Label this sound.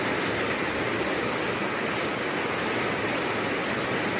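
water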